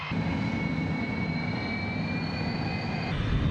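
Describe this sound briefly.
Sukhoi Su-35 fighter jet engines running as the jets taxi and take off, a steady high turbine whine over a low rumble that changes abruptly between shots.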